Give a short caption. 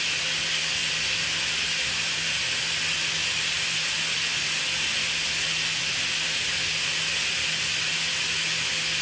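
Compressed air escaping in a steady, unbroken hiss, with a low steady hum beneath it.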